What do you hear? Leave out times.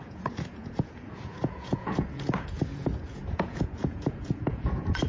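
Kitchen knife chopping garlic cloves on a thick end-grain wooden board.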